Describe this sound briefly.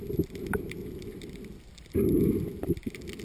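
Underwater sound through a camera's waterproof housing: irregular muffled gurgling and rumbling surges of water movement, with scattered sharp clicks and knocks.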